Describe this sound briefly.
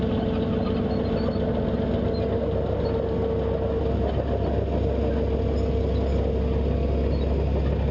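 Excavator engine running steadily under load while it digs, with a high steady whine over the engine note; the note shifts a couple of times.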